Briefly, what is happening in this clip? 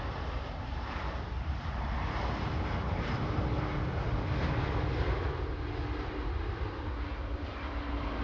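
Airbus A350-1000's Rolls-Royce Trent XWB turbofans spooling up for takeoff.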